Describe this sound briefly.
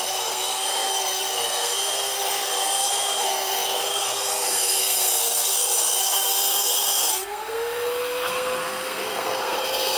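Hilti DGH 130-22 cordless concrete grinder with a finishing pad running against a concrete wall, giving a steady, high motor whine with grinding noise.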